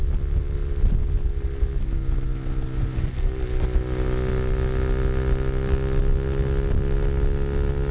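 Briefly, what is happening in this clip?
Honda CBR150R single-cylinder engine through an NJT Racing tri-oval exhaust with the DB killer removed, accelerating up through the gears. The pitch climbs in each gear and drops at about five upshifts.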